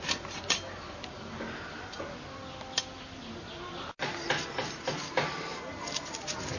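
Rohu fish being scaled against the curved blade of a boti: a run of short, sharp scraping clicks as the scales are rasped off, thickest in the last three seconds.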